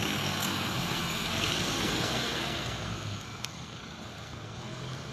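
Toyota Innova's four-cylinder turbodiesel engine running as the car pulls away across the lot, the sound fading as it moves off. It cuts off abruptly about five seconds in.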